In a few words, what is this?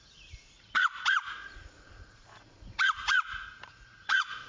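dog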